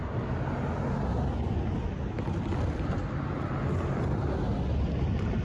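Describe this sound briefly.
An SUV drives past over the crossing.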